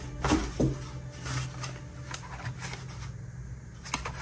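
Rustling and light knocks of products being handled and lifted out of a packed box, with a few sharper taps near the end.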